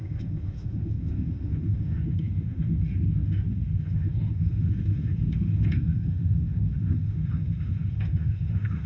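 Steady low rumble inside a car's cabin as it drives through a waterlogged street, engine and tyres running through standing water, with a few faint ticks.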